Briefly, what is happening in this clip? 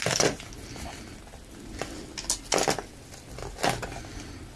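Paper and craft materials being handled: soft rustling and crinkling with a handful of small sharp clicks and taps.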